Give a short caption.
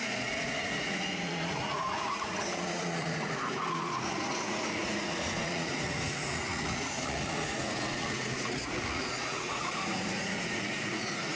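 Several 125 cc two-stroke kart engines racing past, their pitches rising and falling as the karts brake and accelerate through the corners, several engines heard at once.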